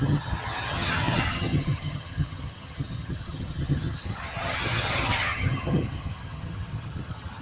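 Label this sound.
car traffic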